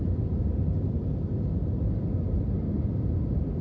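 Jet airliner cabin noise heard from a passenger seat on descent: a steady, deep rumble of the engines and rushing air, unchanging throughout.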